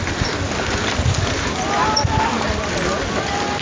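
Mountain bikes rolling along a dirt road, with low uneven rumble and rattle, and faint voices of other riders in the group.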